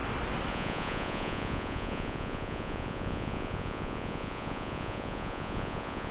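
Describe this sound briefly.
Ocean surf breaking on a sandy beach: a steady rush of waves with slow, gentle swells in level.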